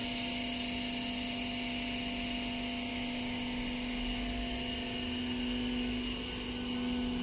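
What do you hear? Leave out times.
Three-phase MEMU electric train pulling away slowly, its motor coach giving a steady electrical whine of several held tones over a constant hiss.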